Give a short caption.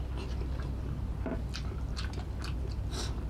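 Close-miked eating sounds of a person chewing a mouthful of rice and soy-sauce egg: wet mouth smacks and clicks at an irregular pace, over a steady low hum.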